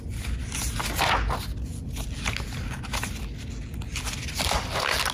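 Paper pages of a spiral-bound workbook being turned and handled: a few short rustles and flips, the loudest about a second in and two more near the end.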